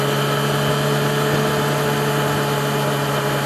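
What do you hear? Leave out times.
Yamaha XJ6's 600 cc inline-four engine pulling under way, its pitch climbing slowly as the bike gains speed.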